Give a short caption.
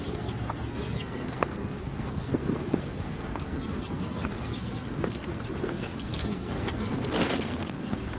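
Eurasian coots, adults and chicks, giving short calls now and then over a steady low rumble, with a few sharp clicks.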